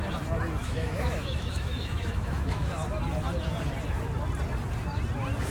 Tempelhofer Feld, Berlin - urban gardening project
walk through the self organized urban gardening project at former Tempelhof airport, on a beautiful summer sunday evening.
(SD702, DPA4060)